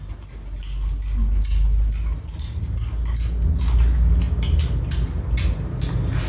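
Eating sounds: chewing food, with chopsticks clicking against a metal bowl now and then, over a steady low rumble.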